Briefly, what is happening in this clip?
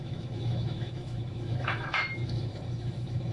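A steady low hum.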